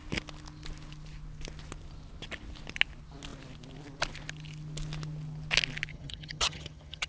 quarry, Marušići, Croatia - void voices - stony chambers of exploitation - walking
Koper, Slovenia, 22 July 2015